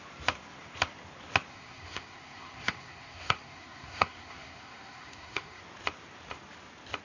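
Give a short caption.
A large kitchen knife chopping an onion on a wooden cutting board.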